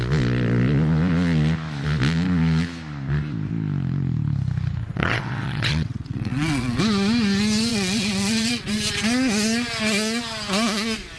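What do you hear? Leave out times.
Motocross dirt bike engines revving hard and backing off over and over, the pitch climbing and dropping with each twist of the throttle as the bikes ride the track's jumps and turns.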